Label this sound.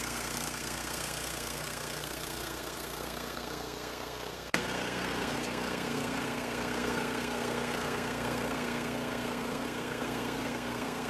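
garden tractor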